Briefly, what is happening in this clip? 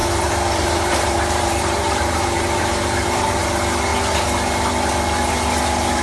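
Seawater flake ice machine running: a steady mechanical hum with several held tones, under a continuous wash of water over the evaporator drum.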